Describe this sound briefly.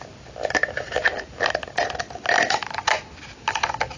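Plastic flip-lid drinking bottle being handled and opened.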